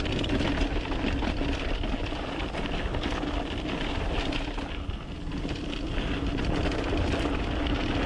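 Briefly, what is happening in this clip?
Mountain bike riding down a dirt trail: tyres rolling over dirt and rocks, the bike clattering over bumps, and wind rushing over the microphone, with a steady buzz underneath.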